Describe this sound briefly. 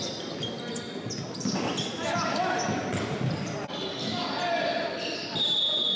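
Basketball game on a hardwood gym court: the ball bouncing, footfalls and scattered voices of players and onlookers, all echoing in the large hall.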